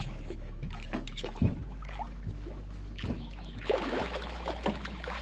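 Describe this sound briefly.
A large hooked catfish thrashing and splashing at the water's surface as it is scooped into a landing net. Light scattered knocks and clicks come first.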